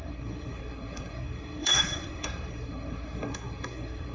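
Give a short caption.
A handful of light clinks of kitchenware being handled.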